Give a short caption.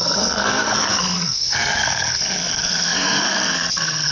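Wolf growling steadily, low and rough.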